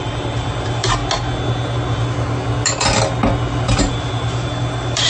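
A wooden spatula knocking and scraping in a non-stick frying pan as chopped onion and butter are stirred, with a handful of short sharp taps scattered through and a brief scrape near the end.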